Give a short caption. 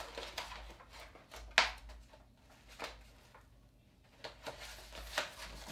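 An Infusible Ink transfer sheet being handled and laid onto a plastic cutting mat: paper rustling with scattered sharp crackles and taps.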